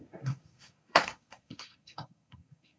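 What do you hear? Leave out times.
A sealed box of hockey trading cards and its foil packs being opened by hand: irregular tearing, crinkling and rustling of wrapper and pack foil as the packs are pulled out and ripped open.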